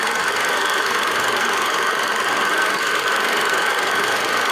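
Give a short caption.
Small 8 mm film projector running steadily, with a constant high-pitched whine over an even mechanical whirr.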